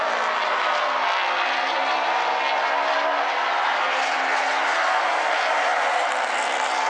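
Baby Grand race cars' engines running at racing speed around a paved oval: a loud, steady wash of engine noise whose pitch wavers slightly as the cars lap.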